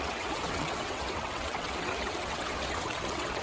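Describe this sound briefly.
Shallow creek water running over rocks.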